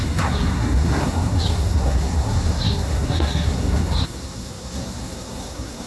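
Woodland ambience: a bird chirping in short high calls several times over a low steady rumble, with a few faint clicks. About four seconds in, the rumble drops away abruptly, leaving a quieter hiss.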